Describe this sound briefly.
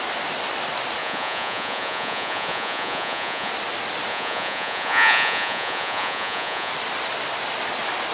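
Steady hiss of outdoor background noise.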